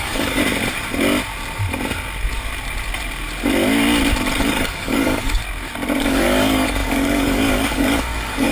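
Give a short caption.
Off-road motorcycle engine revving up and down as the throttle is worked.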